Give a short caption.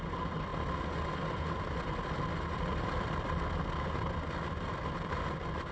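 Motorcycle engine running under way, with wind rushing past.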